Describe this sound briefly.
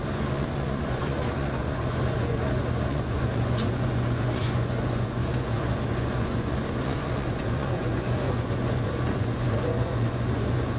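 Diesel railcar running steadily along the track, heard from the driver's cab: a constant low engine hum under the rolling noise of the wheels on the rails.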